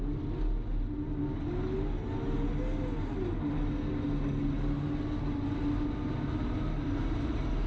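Caterpillar loader's diesel engine running steadily, with a higher tone that wavers up and down for a couple of seconds near the middle.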